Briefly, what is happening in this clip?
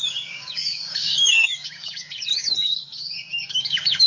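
Oriental magpie-robin (kacer) singing vigorously in the rapid chattering 'ngeriwik' style: fast, varied high chirps and whistled glides, mixed with a few harsher raspy notes and broken by short pauses.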